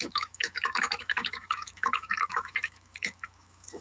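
Paintbrush being swished and tapped in a glass cup of rinse water: a quick, irregular run of small clicks and splashes.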